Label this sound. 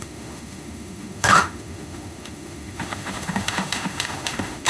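hand mixer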